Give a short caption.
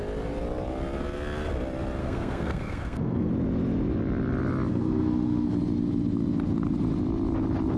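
Motorcycle engines heard from the riders' cameras.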